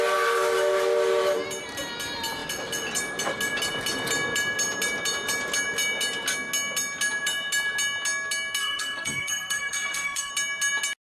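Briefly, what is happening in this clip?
Henschel steam tank locomotive's whistle blown in four blasts, long, long, short, long: the grade-crossing signal. A rapid metallic ringing and clanking runs before and after the whistle.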